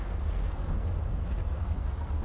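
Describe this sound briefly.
Wind buffeting the microphone of a camera mounted on the roof of a moving car, a loud steady low rumble with road noise underneath.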